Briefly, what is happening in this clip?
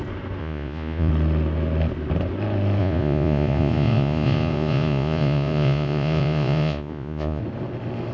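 Peugeot 308 GTi's 1.6-litre turbocharged four-cylinder petrol engine pulling under acceleration inside the cabin.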